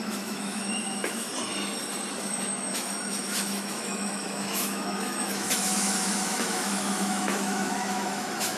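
A steady low machine hum with faint, slowly drifting high whining tones. A few short clicks and knocks are scattered through it.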